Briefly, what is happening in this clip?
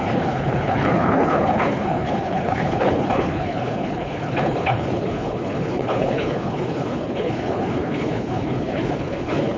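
Open-air tourist rail cart running along the track: a steady rumble of its motor and wheels on the rails, with a few faint clicks from the track.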